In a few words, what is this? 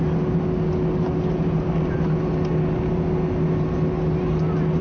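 airliner cabin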